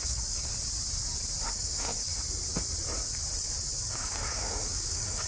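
Insects droning steadily at a high pitch, with faint, irregular crunching cuts of a large knife slicing through a raw jackfruit's rind and flesh.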